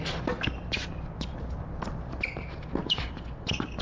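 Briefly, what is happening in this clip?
Tennis balls being struck by rackets and bouncing on a hard court.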